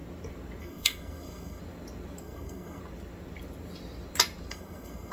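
A person eating quietly: a few sharp, separate clicks of a metal fork against a plate while taking a bite, over a low steady hum.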